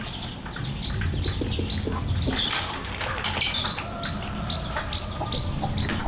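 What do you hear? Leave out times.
Chickens flapping about and chirping, with scattered knocks and clatter.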